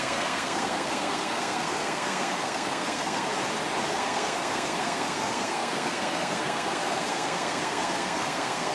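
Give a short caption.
Flash-flood water rushing over rocky rapids.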